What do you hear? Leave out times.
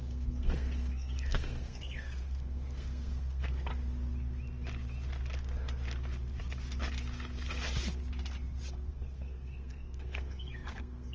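Birds chirping in short repeated calls over a steady low background rumble.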